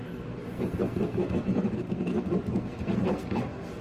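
Pen writing on paper: a signature being scratched onto a chapbook page in quick, irregular strokes.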